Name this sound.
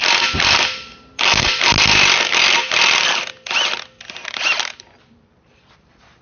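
impact wrench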